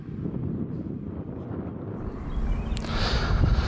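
Wind buffeting an outdoor microphone: a rough low rumble that grows louder near the end.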